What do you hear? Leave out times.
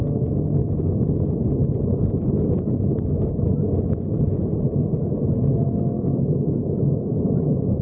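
Subaru rally car's flat-four engine running hard at speed on gravel, heard from inside the cabin with heavy tyre and road rumble. Scattered sharp clicks of stones hitting the car.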